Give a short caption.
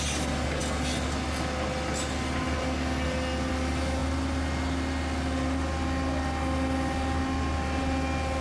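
Tracked excavator's diesel engine running steadily while its bucket tears into a building's roof.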